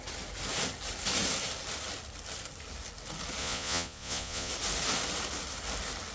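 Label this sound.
plastic bag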